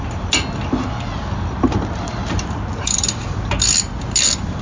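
Ratchet with a 14 mm socket loosening a brake caliper bolt: a few scattered ticks, then from about three seconds in, short strokes about every half second, each a quick run of pawl clicks.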